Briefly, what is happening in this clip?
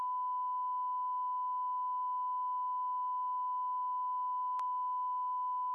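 Steady 1 kHz line-up tone played with colour bars at the head of a broadcast videotape, the reference tone for setting audio levels.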